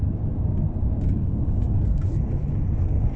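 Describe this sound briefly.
Car driving along a cracked asphalt road, heard from inside the cabin: a steady low rumble of engine and tyres, with a few brief knocks along the way.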